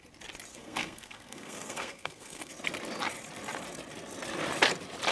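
Tyre of a homemade electric monowheel rolling over broken, gritty tarmac: a steady crunching hiss with scattered clicks and knocks, getting somewhat louder towards the end.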